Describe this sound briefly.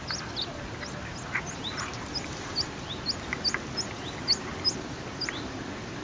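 Newly hatched Antwerp Belgian bantam chicks peeping.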